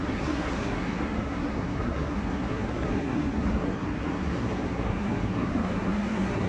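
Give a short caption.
Interior running noise of a BN PCC tram under way: a steady low hum over wheel-on-rail rumble, heard from inside the passenger compartment.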